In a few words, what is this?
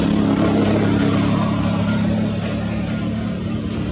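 vehicle engine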